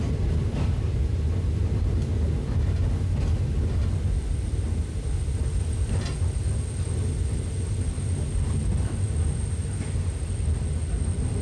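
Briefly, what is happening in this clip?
Hakone Tozan Railway electric train running downhill, heard from inside the car: a steady low rumble of wheels on rail.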